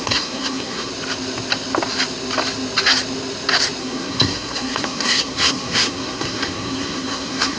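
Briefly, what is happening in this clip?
Stiff plastic-bristled hand brush scrubbing crumbly rotten wood out of a door frame.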